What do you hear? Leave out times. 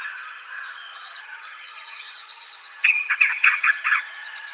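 Outdoor nature ambience.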